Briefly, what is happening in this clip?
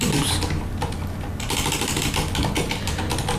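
Computer keyboard typing.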